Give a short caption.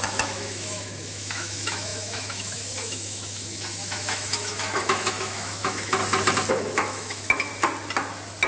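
Cubes of meat sizzling on a flat-top steel griddle while a metal spatula scrapes and clacks against the hot plate in quick runs of strikes.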